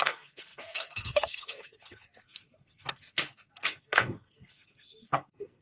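Kitchen knife chopping and tapping on a wooden cutting board: a string of separate knocks with pauses between, several quick ones bunched together about half a second in.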